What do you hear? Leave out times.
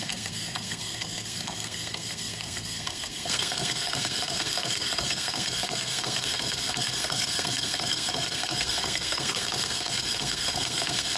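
Model Stuart vertical steam engine running in steam, a steady hiss with fast light mechanical ticking.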